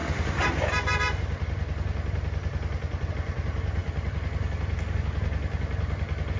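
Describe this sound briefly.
Steady low engine rumble from heavy machinery and passing traffic.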